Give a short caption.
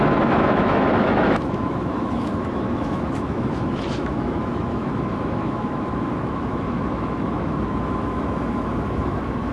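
Steady outdoor machinery hum and background noise with a faint constant whine.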